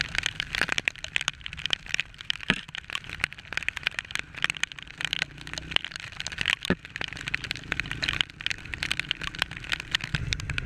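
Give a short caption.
Motorcycle riding in heavy rain, heard from a helmet-mounted camera. Raindrops crackle rapidly against the camera over wind noise.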